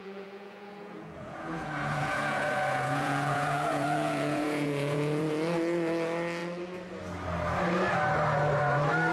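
Peugeot 106 hillclimb race car's engine running at high revs as it climbs, the revs rising and dipping. It is quieter at first, then much louder from about one and a half seconds in, dips briefly and comes back louder again near the end as the car comes close.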